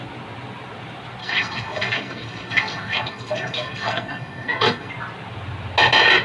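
A metal spatula stirs and scrapes pork pieces simmering in liquid in a metal wok, with short scrapes and clinks against the pan. A louder clatter of metal on the pan comes near the end. The pork is being simmered to make it tender.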